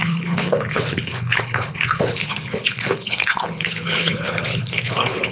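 Fingers mixing boiled rice with potato stir-fry on a steel plate: soft, irregular wet clicks and squishes, over a faint steady low hum.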